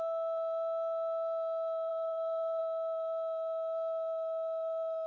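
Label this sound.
voice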